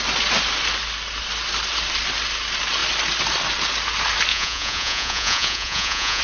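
Aluminium foil crinkling as it is folded and crimped shut over a fish fillet in a hot pan, over the steady sizzle of the fillet frying underneath.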